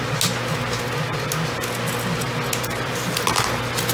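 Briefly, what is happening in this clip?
Small spring-loaded craft snips cutting cardstock: a few scattered sharp snips.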